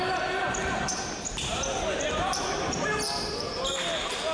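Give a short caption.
A basketball bouncing repeatedly on a hardwood gym floor during play, with players and spectators calling and talking throughout, all echoing in a large hall.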